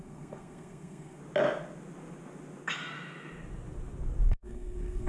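A short, loud vocal burst just after a drink of iced tea, then a breathy exhale about a second later.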